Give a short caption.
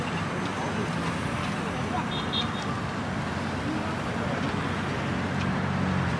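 Steady city street traffic noise: cars running and passing on a busy road, a constant din.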